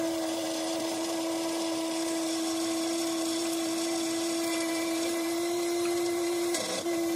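Countertop blender running steadily, puréeing tomatoes, onion, garlic and chicken broth into a sauce, with a steady motor hum; the motor dips briefly about six and a half seconds in.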